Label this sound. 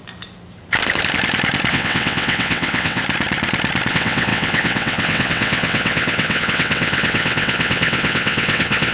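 model engine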